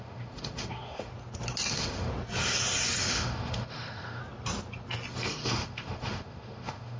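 Noodle-eating sounds: chopsticks clicking against a stainless steel bowl, with one loud click about one and a half seconds in, followed by a wet noodle slurp lasting about a second, and small chewing clicks.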